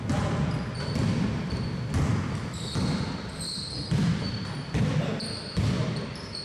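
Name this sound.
basketball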